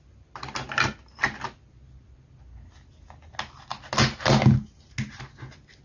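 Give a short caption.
Hard plastic toy fruit pieces clicking and clattering against each other, the plastic cutting boards and the plastic basket as they are handled and put away. The sound comes in several bursts of rapid clacking.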